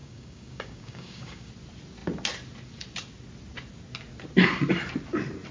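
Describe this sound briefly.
Scattered small clicks, taps and paper rustles in a quiet meeting room, as people write on and handle paper.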